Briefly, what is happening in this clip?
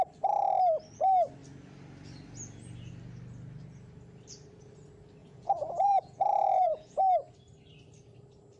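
Spotted dove cooing.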